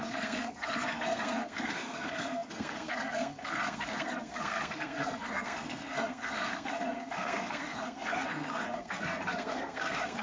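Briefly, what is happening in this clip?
A buffalo being milked by hand.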